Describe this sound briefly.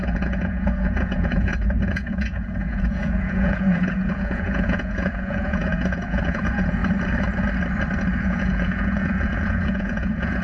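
Rally car engine running hard at stage speed, heard from inside the cabin; loud and steady, with road noise.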